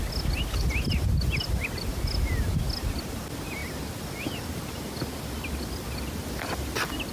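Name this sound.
bird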